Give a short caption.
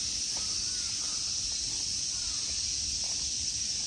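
Steady high-pitched chorus of summer insects.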